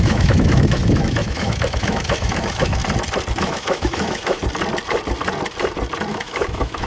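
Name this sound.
stationary engine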